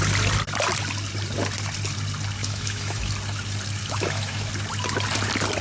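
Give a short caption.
Koi splashing and slurping at the water surface as they crowd around and suck at a hand, in two bouts of choppy splashing with quieter trickling water between and after.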